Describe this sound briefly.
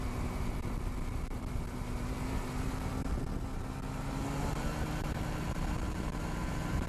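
Gyrobee ultralight gyroplane's engine and propeller running in flight, heard from the open seat with a low rumble of wind on the microphone.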